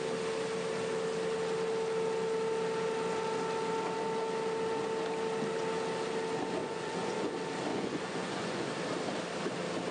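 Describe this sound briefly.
Deck machinery on a herring fishing boat running steadily: a constant mechanical drone with a held whine.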